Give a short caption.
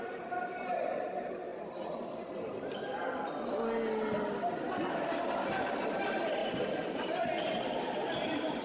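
A basketball being dribbled and played on an indoor hardwood-style court, with players and onlookers shouting and calling out, in a large metal-walled gym hall.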